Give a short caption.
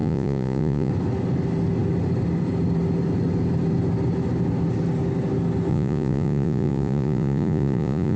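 Steady jet drone of an Airbus A321-211 in flight, its CFM56-5B engines and airflow heard from inside the cabin. It is a constant low hum with a couple of steady tones, with no change in level or pitch.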